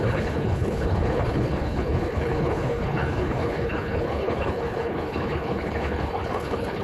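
Metrolink commuter train pulling away, its wheels clattering over the rails in a steady rumble that slowly fades as it recedes.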